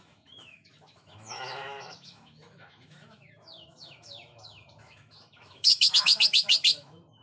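Lovebird calling: many short, high, falling chirps, a harsh rasping call about one and a half seconds in, and near the end a loud rapid run of about ten shrill chirps within a second.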